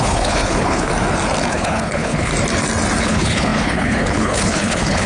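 Steady hiss and rumble of traffic on a wet, slushy highway, tyres swishing through slush.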